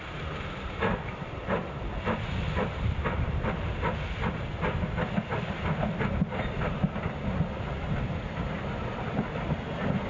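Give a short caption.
Small steam tank locomotive running slowly toward the listener: a steady hiss of steam, broken by irregular knocks and clicks from the wheels and running gear on the track.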